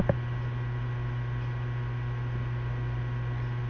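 Steady low electrical hum with light hiss, with two short clicks in the first half second.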